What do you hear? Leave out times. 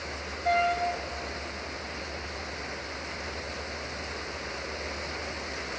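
Diesel train running steadily and growing gradually louder.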